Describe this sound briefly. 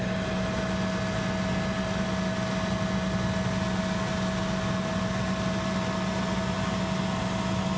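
Steady cabin noise of a tour helicopter in flight, its turbine and rotor making a constant low drone with a steady higher whine.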